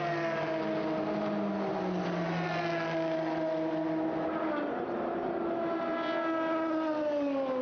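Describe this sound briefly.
Endurance race cars' engines at high revs, several running at once. Their pitch slides down again and again, with some step changes, as cars pass or lift and shift down.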